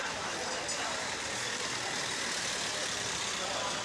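A car driving past on the street, with people talking in the background.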